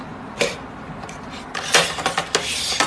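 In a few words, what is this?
cat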